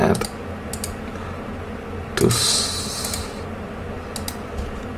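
A few scattered clicks of computer keyboard keys, spread out rather than in a steady typing run.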